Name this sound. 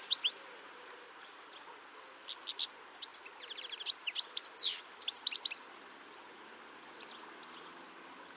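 goldfinch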